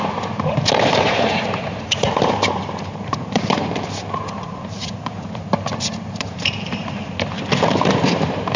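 Tennis rally on a hard court: sharp pops of racket strikes and ball bounces in a back-and-forth, about one every second or so.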